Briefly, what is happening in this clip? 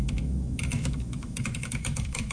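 Typing on a computer keyboard.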